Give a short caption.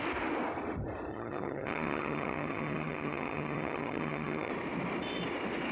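Riding a motorcycle on a highway: steady rushing wind and road noise on the microphone.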